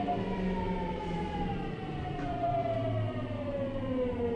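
Hitachi GTO-VVVF traction inverter and motors of a Seibu 6000 series train, heard inside the car over the rumble of the wheels. Several stacked whining tones fall steadily in pitch, as they do when the train is slowing.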